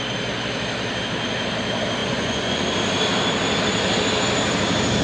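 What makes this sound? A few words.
diesel locomotive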